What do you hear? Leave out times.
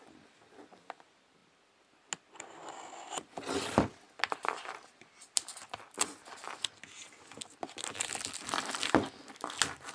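Plastic shrink-wrap being torn and crumpled off a cardboard box by hand.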